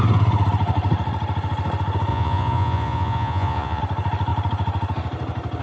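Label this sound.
motorcycle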